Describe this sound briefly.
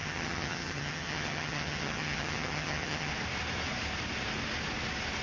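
Ferry pushing through broken lake ice: a loud, steady rush of engine drone and ice grinding along the hull, with a faint hum.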